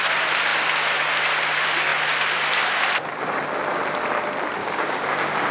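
Large crowd applauding, heard through an old archival recording. About three seconds in, the sound cuts abruptly to a duller, more muffled crowd noise, and it changes again near the end.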